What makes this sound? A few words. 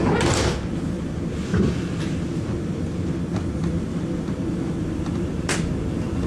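subway train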